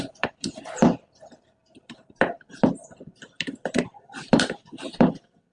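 Knife cutting a thin green gram and egg dosa into pieces on a plate: a string of irregular clicks and taps, roughly one or two a second, as the blade tip strikes the plate and the cut pieces are moved and set down.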